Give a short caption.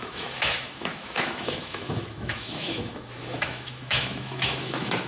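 Chalk writing on a chalkboard: a series of short, irregular taps and scratchy strokes as the letters are drawn.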